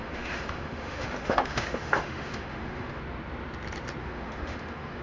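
A hardcover picture book being handled and opened: a few sharp crinkles and taps from the cover and pages around one and a half seconds in, over a steady low hiss.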